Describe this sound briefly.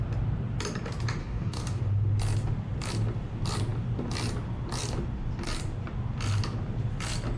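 Ratchet wrench clicking as it tightens the axle nut on a mobility scooter's front wheel: a quick run of clicks.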